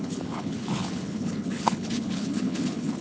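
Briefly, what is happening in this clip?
English shepherd dogs and puppies play-fighting in snow: scuffling and snow-crunching with a few short yips.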